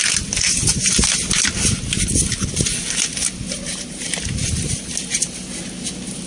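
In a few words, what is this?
wiring handling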